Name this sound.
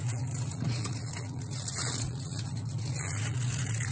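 cardboard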